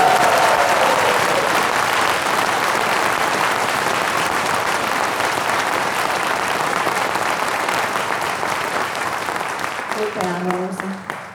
Sound effects > Human sounds and actions
Applause in a concert room. I recorded this with Tascam DR-40.
Applause, concert, handclaps, live